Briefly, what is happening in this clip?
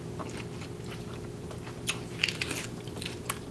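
Two people chewing and biting into lettuce wraps of boiled pork belly: irregular crisp crunches of fresh lettuce and wet mouth clicks.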